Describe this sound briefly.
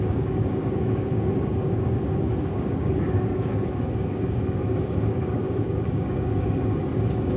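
Steady drone of a jet airliner's engines and rushing air, heard from inside the cabin in flight, with a low, even hum running through it.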